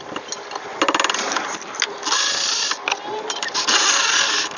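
A cordless electric ratchet runs in two short bursts, backing out the rear brake caliper mount bolts. Before that, about a second in, comes a quick run of ratchet clicks.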